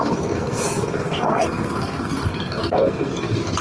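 A low, steady background hum with two short, faint bursts of a person's voice, about one and a half and three seconds in.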